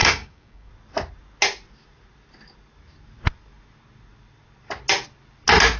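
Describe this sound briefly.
Sharp metallic clacks and clicks from a semi-automatic nameplate embossing machine as its carriage handle and stamping head are worked by hand: six separate clacks.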